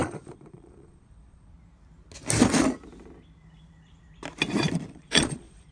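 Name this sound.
clinks and bird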